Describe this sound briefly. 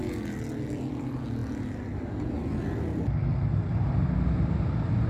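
Dirt-track stock car engines.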